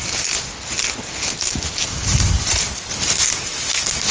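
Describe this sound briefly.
Japanese maple leaves being plucked off by hand, a quick irregular run of crisp little snaps and rustles of foliage.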